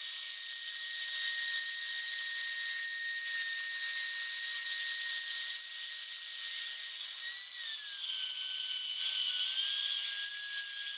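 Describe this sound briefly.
Trim router spindle on a homemade CNC router, whining steadily as its bit cuts a profile into plywood, with a dense hiss of cutting and chip noise.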